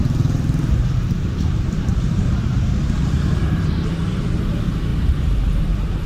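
Street traffic: motorbike and car engines running close by, a steady low rumble.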